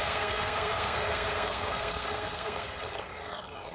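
Outro of a hardstyle track: after the last kick, a wash of noise fades out steadily with a swept effect falling in pitch.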